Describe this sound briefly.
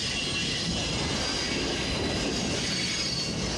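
Autorack freight cars rolling past close by, with a steady rumble of steel wheels on rail and high wheel squeal that comes and goes.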